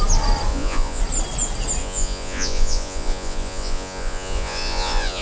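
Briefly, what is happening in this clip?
Spotted hyenas calling.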